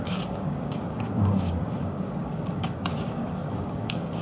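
Scissors snipping through bond paper in a run of short, irregularly spaced cuts as a paper letter shape is trimmed.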